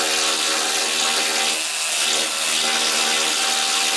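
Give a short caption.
Pneumatic needle scaler hammering rust and rotted metal out of a dump truck box's steel upright: a loud, steady buzzing rattle. It runs in three stretches.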